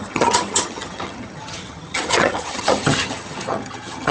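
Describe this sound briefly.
Soft, scattered knocks and taps of bread dough being portioned by hand: pieces dropped into a plastic bowl on a kitchen scale and set down on a floured table, against a faint room background.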